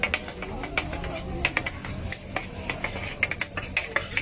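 Two metal spatulas scraping and clacking on a large flat steel griddle as fried noodles are tossed, in quick irregular strokes over the sizzle of frying.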